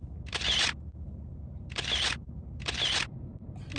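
Small finger-pump spray bottle sprayed four times, each a short hiss of mist starting with a sharp click, about a second apart.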